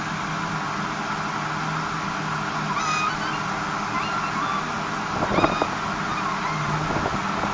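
Steady background hum with a few short, high bird calls scattered through it, and one brief louder sound about five and a half seconds in.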